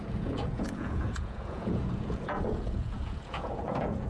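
Wind buffeting the microphone on an open boat over a steady low rumble, with a few sharp clicks and knocks from hands handling a conventional saltwater fishing reel.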